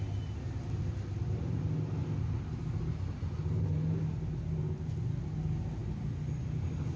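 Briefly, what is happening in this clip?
A steady low rumble, with scattered light clinks and scrapes of a metal spoon and fork against a ceramic bowl and plate.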